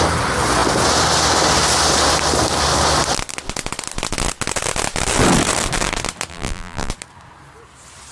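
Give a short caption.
Funke Mixed Flowers P1 firecrackers with fountain pre-burners going off one after another.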